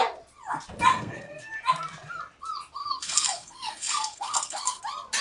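Puppies whimpering and yipping in a quick run of short, high cries, about three a second from about one and a half seconds in. In between comes a rustling rattle of dry kibble being scooped up by the handful.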